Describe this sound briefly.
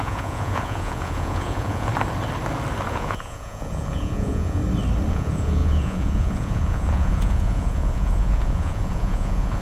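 Jeep engine running steadily as it drives along a dirt forest road.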